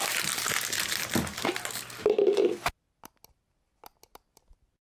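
Snack packaging crinkling and rustling as it is handled, with a short vocal sound near the end. The sound cuts off abruptly about three seconds in.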